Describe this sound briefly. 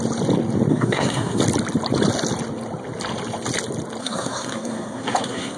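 Water lapping and dripping around a kayak, with small irregular splashes and knocks against the hull. A faint steady low hum runs underneath.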